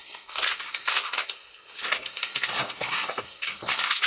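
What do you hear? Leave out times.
Crinkling and rustling of a plastic bait package as it is handled and opened, in irregular crackling bursts.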